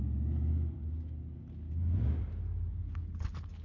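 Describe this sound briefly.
Tow vehicle's engine running at low speed as it pulls an enclosed car trailer along a gravel driveway.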